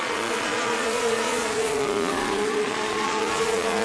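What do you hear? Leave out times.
Holden Commodore ute doing a burnout: the engine is held at high revs while the rear tyres spin and smoke.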